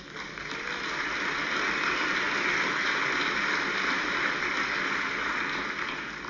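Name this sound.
applause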